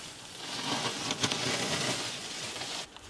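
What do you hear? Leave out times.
Crisp deep-fried gram-flour sev strands crackling and crinkling as hands spread and loosen the heap, with scattered small clicks.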